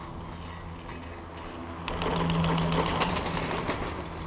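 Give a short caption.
Chairlift haul rope and chair grip running over the lift's sheaves: a steady low rumble and hum.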